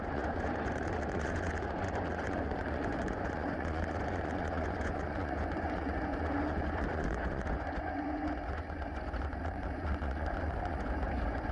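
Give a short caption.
Wind buffeting a moving action camera's microphone together with mountain-bike tyres rolling over a gravel path. It is a steady low rumble and rush with constant small clicks and rattles from the gravel and the bike.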